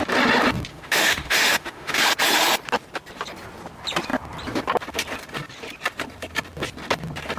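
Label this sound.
chisel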